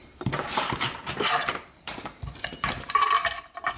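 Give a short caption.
Keys on a ring jingling and clinking against a small brass lock core as it is handled, with rustling and a few light taps.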